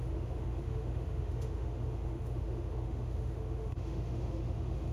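Steady low engine and road rumble inside a moving bus.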